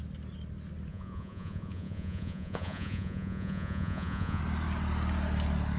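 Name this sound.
bird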